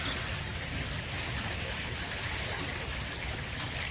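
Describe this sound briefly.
Forest stream flowing: a steady rush of moving water.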